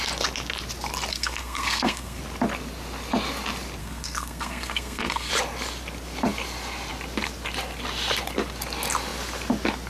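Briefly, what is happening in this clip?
Close-miked biting and chewing of a pizza slice.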